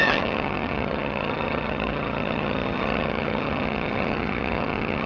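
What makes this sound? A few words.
moped engine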